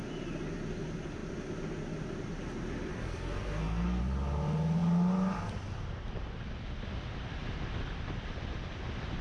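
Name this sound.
car engine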